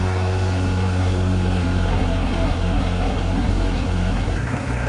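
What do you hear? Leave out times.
Metal clanks and knocks from hand work on a portable sawmill's steel frame.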